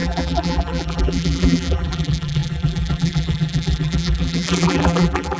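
Lego combat robot's spinning weapon whirring with a fast steady rattle, then about three-quarters of the way in a loud smash as it lands a hit and Lego parts break off, followed by two shorter clatters of pieces.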